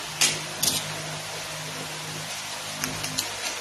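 Two brief rustles of stiffened fabric flower petals being handled, about half a second and a second in, then a few faint ticks, over a low steady room hum.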